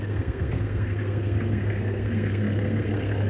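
A vehicle engine idling: a steady low hum.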